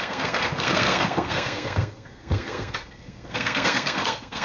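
Rustling and crinkling handling noise from a parcel being opened, coming in irregular bursts, with a dull thump about halfway through.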